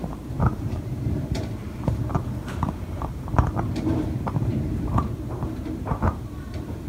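Flames burning over metal salts in a row of glass beakers, a faint low rumble with irregular crackling and popping clicks throughout.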